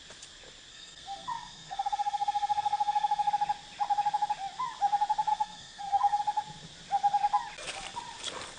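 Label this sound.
rain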